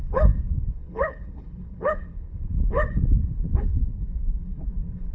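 Dog barking: a string of short, high barks about one a second, six in all, stopping about three and a half seconds in.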